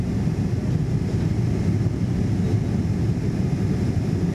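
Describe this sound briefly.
Steady cabin noise of a Boeing 747-400 in its climb-out after takeoff: a low rumble from its four jet engines and the rush of air past the fuselage, heard from inside the cabin.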